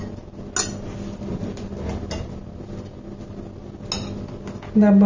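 A metal fork clinking sharply against a ceramic plate and bowl, about a second in and again near four seconds, with faint scraping and stirring of grated beetroot between the clinks.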